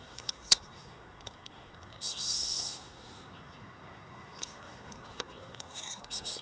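Brief rustling scuffs on gritty pavement, the loudest about two seconds in, with a few sharp clicks, as of footsteps and handling while following a cat.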